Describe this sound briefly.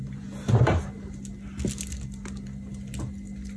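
Handling sounds of a pearl-beaded bag as fishing line is worked back through its beads: scattered light clicks and rustles.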